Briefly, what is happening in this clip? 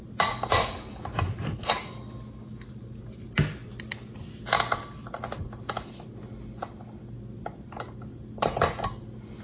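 Metal clanks and knocks of a wrench working on the clutch of an Echo CS-590 chainsaw as the clutch is tightened down.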